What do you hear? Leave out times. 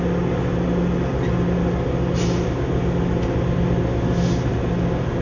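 Steady diesel hum from a standing VIA Rail passenger train idling.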